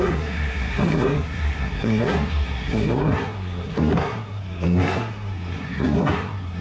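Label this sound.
car engine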